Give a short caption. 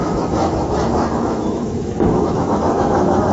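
Chalk scratching and rubbing on a blackboard as a drawing is shaded in with quick, faint strokes.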